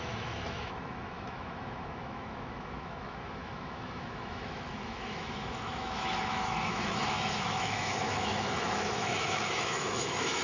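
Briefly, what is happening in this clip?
Airliners on landing approach passing low overhead one after another, a rear-engined twin-jet, a Dash 8 turboprop and an Airbus A320, their engines giving a loud, continuous rushing drone.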